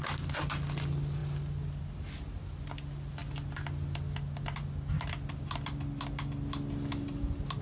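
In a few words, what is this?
chainsaw engine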